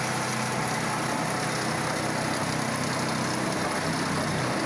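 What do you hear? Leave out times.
Electric-motor-driven single-shaft waste shredder running steadily, a loud even hum and whirr with no breaks.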